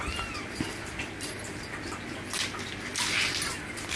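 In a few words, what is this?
kitten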